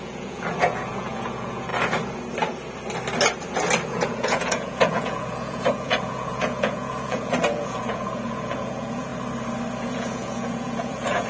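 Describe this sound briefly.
JCB 3DX backhoe loader working: its diesel engine runs steadily under load while the backhoe arm and bucket give many sharp clanks and knocks at irregular intervals as it digs soil and dumps it.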